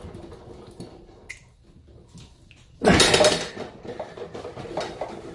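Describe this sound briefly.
Metal clanking and rattling from a hanging crane scale.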